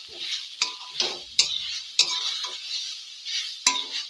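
Metal spatula scraping and clinking against a metal kadai as grated carrot, onion and peas are stirred, with a steady sizzle of the vegetables frying in oil underneath. The strokes come roughly every half second, a few with a short metallic ring.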